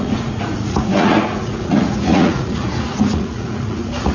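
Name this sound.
dishes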